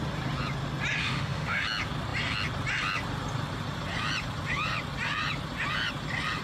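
A series of short animal calls, each arching up and down in pitch, about two half a second in two runs: one starting about half a second in, the other about three and a half seconds in. A steady low hum runs underneath.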